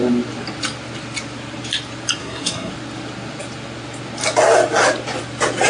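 Someone chewing longan fruit: soft mouth clicks and, about four seconds in, a louder rasping, wet noise, over a steady low hum.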